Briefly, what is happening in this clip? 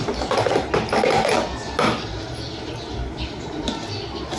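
Handling noise from a fan motor and hand tools.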